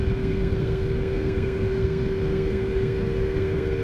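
Taotao Zummer scooter's four-stroke engine running at a steady, high, constant pitch while cruising at about 45 mph, short of full throttle. It is really loud because of a pod filter on the carburetor. Wind buffets the microphone underneath.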